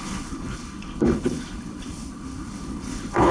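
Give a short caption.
Heavy steel and cast-iron milling-machine parts handled on a wooden workbench.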